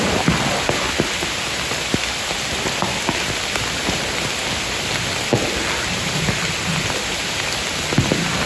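Steady rain hiss with about a dozen individual drops ticking sharply and irregularly on a nearby surface.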